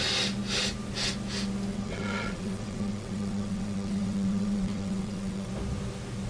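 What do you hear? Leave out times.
A man's breathing.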